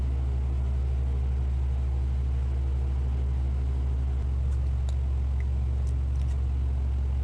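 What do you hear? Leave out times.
A steady low hum with no other clear sound.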